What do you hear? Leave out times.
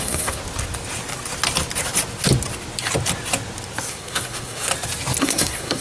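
Scattered light clicks, taps and knocks of hands working loose parts around an engine's fuel rail: hoses, wiring and metal fittings being moved and tugged.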